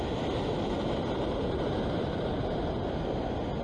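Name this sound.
surf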